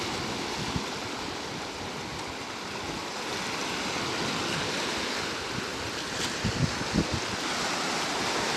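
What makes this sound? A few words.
ocean waves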